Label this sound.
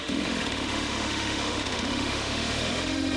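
dirt bike engine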